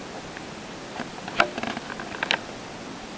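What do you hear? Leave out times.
A camcorder being handled and set up: rustling and scraping with sharp clicks.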